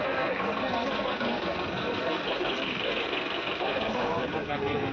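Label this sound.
crowd chatter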